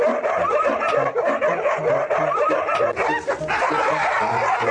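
A crowd of husky and golden retriever puppies yapping and howling all at once, a loud continuous jumble of overlapping high calls that stops abruptly.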